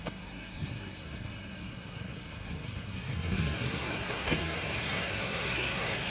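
Mercedes C200's engine idling steadily, freshly refilled with coolant after a thermostat replacement and left running to circulate it.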